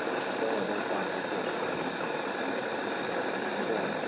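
Steady hiss of background noise with faint, indistinct voices under it.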